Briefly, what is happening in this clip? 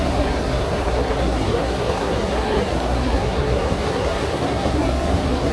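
Steady rush of a shallow river running over rocks, even and unbroken throughout.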